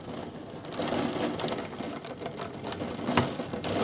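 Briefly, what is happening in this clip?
Heavy thunderstorm rain and gusting wind, a rushing noise that swells and eases with the gusts.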